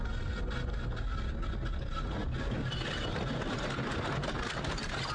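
A car's engine running with steady road and cabin noise.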